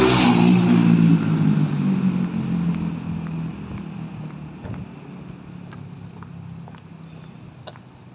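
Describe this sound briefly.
A motor vehicle with a low engine note drives past on the road.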